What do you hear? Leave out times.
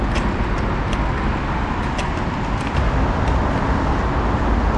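Motor scooter riding along a city street.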